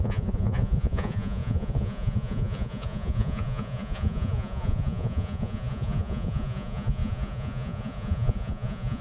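An old truck's engine idling steadily, with a continuous low rumble.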